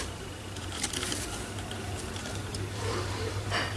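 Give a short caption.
Ring-necked dove moving about on a wooden cage perch: a few short scratchy flutters and taps, one of them a wing flap, over a low steady hum.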